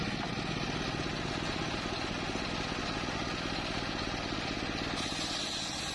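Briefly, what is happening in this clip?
Homemade engine-driven circular saw bench running steadily while its large blade rips an old mahogany log into slabs, with a steady engine note under the hiss of the cutting. The sound shifts abruptly a few times.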